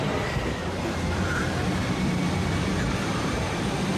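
Steady street background: a low rumble of passing traffic with a steady engine hum underneath.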